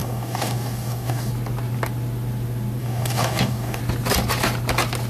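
Plastic figure parts and packaging being handled: scattered light clicks and crinkles that come thicker and louder in the second half, over a steady low hum.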